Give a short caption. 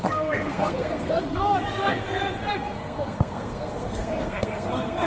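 Players' voices calling across an outdoor football pitch, overlapping and distant.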